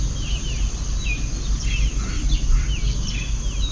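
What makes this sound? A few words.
birds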